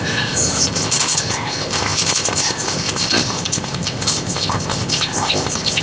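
Light metallic clicks and clinks of a scooter's rear brake disc and its bolts being fitted onto the wheel hub with a hand tool, some in short quick runs.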